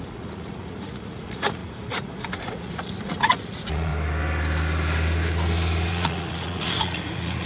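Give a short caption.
Sharp clicks and knocks of plastic dashboard trim being fitted back and screwed in under a vehicle's dashboard.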